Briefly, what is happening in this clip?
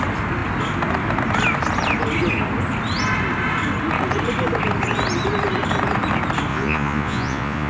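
Small birds chirping: many short, high calls scattered throughout, over a steady outdoor background hiss.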